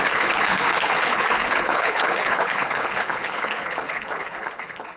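Audience applauding, the clapping thinning and fading away over the last couple of seconds.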